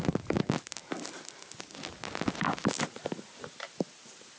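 Handling noise: clicks and light knocks as the camera and small plastic toys are moved about on a tabletop. The knocks are dense in the first second, then scattered and sparse.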